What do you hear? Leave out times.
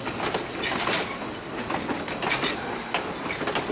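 Heritage railroad passenger coaches rolling slowly past, their wheels and running gear giving faint, irregular clicks, clanks and brief squeals.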